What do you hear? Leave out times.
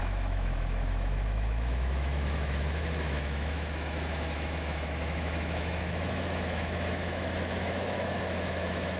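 Mercedes-Benz Unimog's diesel engine working hard as the truck drives through deep snow.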